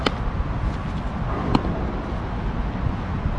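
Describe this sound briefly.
Four sharp pops of a baseball smacking into a leather glove during a throwing drill, over a steady low outdoor rumble.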